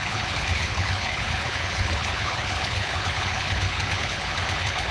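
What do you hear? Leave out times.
Model freight train rolling along the layout's track, its cars' wheels making a steady low rumble with faint rapid ticking.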